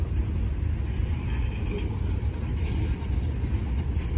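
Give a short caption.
Mixed freight cars of a long manifest train rolling past a grade crossing: a continuous low rumble and rattle of steel wheels on the rails.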